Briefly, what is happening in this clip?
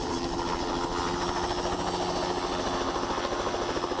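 Two-blade crop-spraying helicopter running close by with its rotor turning, a steady engine tone under the rotor noise while it sits beside the chemical tender being reloaded. Late on, the steady tone gives way as it lifts off and flies away.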